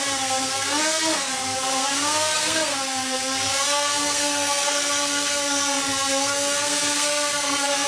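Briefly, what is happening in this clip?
X8 coaxial multicopter's eight brushless motors and propellers humming steadily while it hovers.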